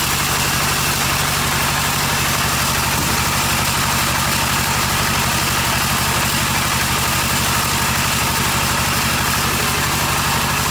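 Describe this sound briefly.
Sawmill band saw running steadily, a continuous loud machine drone with a steady whirring hum.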